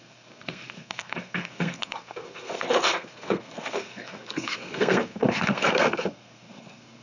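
Sheet-metal parts of a desktop computer case being handled and fitted by hand: sharp clicks and knocks, then scraping and rattling, loudest between about four and a half and six seconds in, before it goes quiet.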